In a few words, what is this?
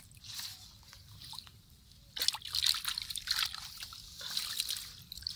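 water splashing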